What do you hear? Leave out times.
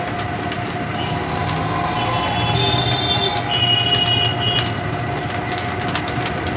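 Dried peas being scooped with a metal mesh ladle and stirred in a large iron wok for roasting: scattered rattling clicks and scraping over a steady humming drone.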